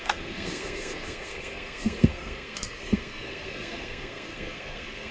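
A handful of short, quiet clicks from working at a computer, scattered over a faint, steady room hiss.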